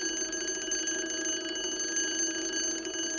Sound effects > Objects / House appliances
A large alarm clock ringing.